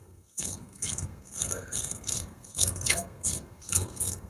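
Fingers mixing rice with chicken curry by hand, giving a quick, uneven run of short crackling, sticky sounds, a few a second.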